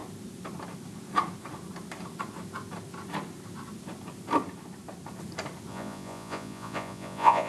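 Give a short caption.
Scattered light clicks and taps of hands handling a metal oil catch can, its bracket and vacuum hoses while fitting it in an engine bay, over a faint steady hum.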